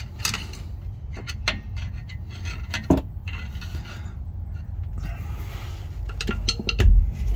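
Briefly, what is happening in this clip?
Irregular sharp metallic clinks and scrapes: a steel pry bar working against the spider gears of an open rear differential while the ring gear and carrier are turned by hand, the loose gears knocking. The mechanic judges these spider gears worn, moving far more than they should.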